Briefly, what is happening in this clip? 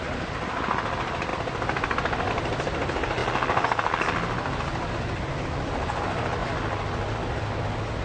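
Helicopter droning steadily overhead.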